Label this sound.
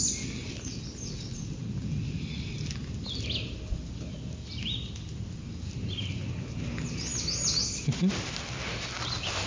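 bird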